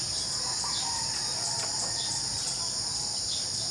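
Steady, high-pitched background chorus of insects, an even buzz that does not change.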